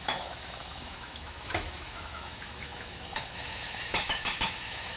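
A knob of butter sizzling in a hot stainless-steel saucepan. The hiss grows a little past halfway, and a few sharp clinks of a utensil against the pan come near the start and in a quick cluster toward the end.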